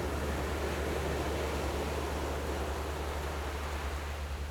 五結鄉季新村, Yilan County - Sound of the waves
Hot weather, In the beach, Sound of the waves
Zoom H6 MS+ Rode NT4
Yilan County, Taiwan, 29 July 2014, 10:53